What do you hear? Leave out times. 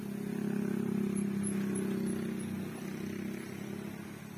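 Traffic on a steep hill climb.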